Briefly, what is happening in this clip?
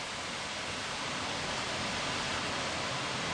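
Heavy rain pouring down in a thunderstorm, a loud, steady hiss, with gusting wind in the trees and buffeting the microphone.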